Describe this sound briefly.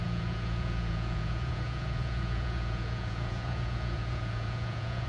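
Inside a Taichung MRT Green Line metro car as it pulls away from a station and runs along the elevated track: a steady loud low hum throughout.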